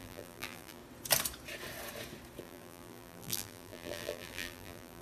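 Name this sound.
electric stove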